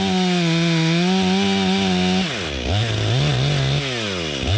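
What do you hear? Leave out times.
STIHL MS 500i fuel-injected two-stroke chainsaw cutting into a tree trunk during felling. The engine pitch sags and climbs again over and over as the chain bites into the wood and is eased back.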